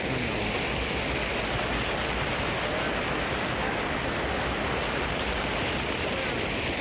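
Fountain water splashing steadily into its basin, with people's voices mixed in.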